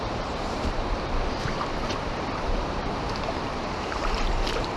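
Steady rush of river water, with a few small splashes as a hooked trout thrashes at the surface and is scooped into a landing net.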